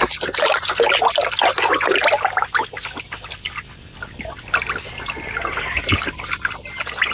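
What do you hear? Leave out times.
Water dripping and trickling into a pond.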